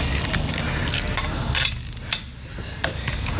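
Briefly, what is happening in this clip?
Hand ratchet clicking and metal tools clinking as spark plugs are taken out of a motorcycle V-twin's cylinder heads.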